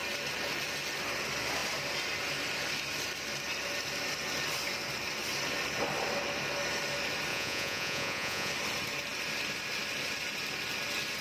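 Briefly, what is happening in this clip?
Bridgeport CNC machining center cutting metal under flood coolant: a steady mix of spindle and cutting noise with the hiss and splash of coolant spray, carrying a few steady whining tones.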